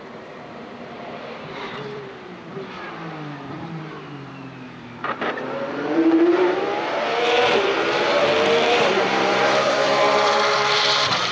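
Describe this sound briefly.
Porsche 992 GT3 R race car's 4.2-litre flat-six, fitted with a silenced exhaust, passing at speed several times.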